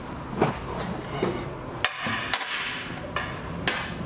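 Boot footsteps on a ship's steel deck: sharp metallic knocks about every half second to a second, uneven in spacing, over a steady low hum.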